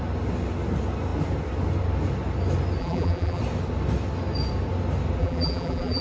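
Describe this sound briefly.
MBTA commuter rail coaches rolling slowly past on jointed track, with a steady low diesel drone and loudness building gradually.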